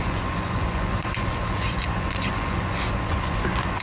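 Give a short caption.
Light clicks and scrapes of metal and glass as a wristwatch case is handled and its display caseback is opened.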